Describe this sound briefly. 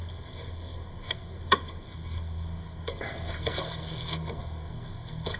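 A few light, sharp clicks and taps as the throttle and cruise-control cables are worked out of the intake manifold's cable bracket by pressing its locking tab.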